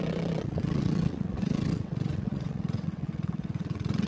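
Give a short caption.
Stock 13 hp four-stroke engine of a longtail boat running under way, a steady engine note.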